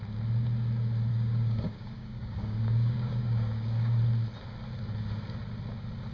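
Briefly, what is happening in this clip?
Toyota FJ Cruiser's 4.0-litre V6 engine running at low revs as the truck crawls over a rocky dirt trail, its note swelling and easing off several times with the throttle.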